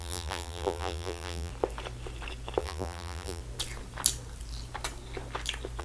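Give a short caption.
Close-miked eating of Indo-Chinese takeaway food (noodles, chilli chicken, momos): steady wet chewing with bites and crunches and a dense run of small mouth clicks.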